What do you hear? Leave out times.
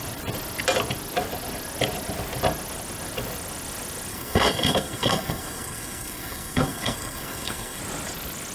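Scattered clicks and light knocks from a car radio's circuit board and metal chassis being handled.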